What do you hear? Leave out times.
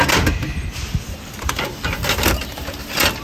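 Bread vending machine at work: a steady low hum.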